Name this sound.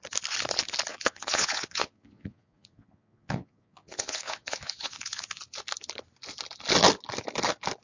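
card pack wrapper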